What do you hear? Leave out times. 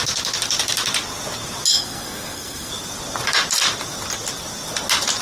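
Irregular clicks and taps of small metal bolts and washers being set and handled on a car's front splitter, with a few brief stretches of rustling.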